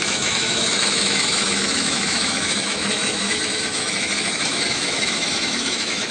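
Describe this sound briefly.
Märklin H0 model train, a diesel locomotive hauling passenger coaches, running over a bridge.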